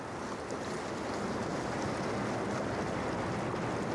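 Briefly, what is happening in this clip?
Steady rushing wash of wind and choppy river water, slowly getting louder.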